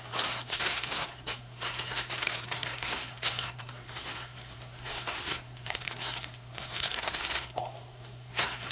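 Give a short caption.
Plastic packaging crinkling and rustling in irregular handfuls as bagged craft kits with cardboard headers are handled and pushed into foil-like gift baskets.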